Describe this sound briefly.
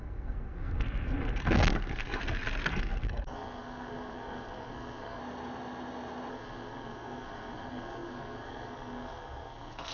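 Dashcam recordings of road traffic.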